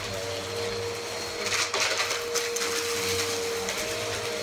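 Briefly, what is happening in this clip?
Bagless upright vacuum cleaner running with a steady motor whine. Its brushroll crunches and crackles through small debris scattered on a rug as it is pushed back and forth.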